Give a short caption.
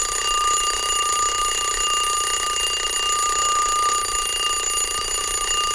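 Mechanical twin-bell alarm clock ringing.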